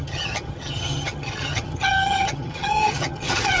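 A small dog whining in a string of short, high whimpers of about half a second each, the last one falling in pitch near the end, over a low steady rumble.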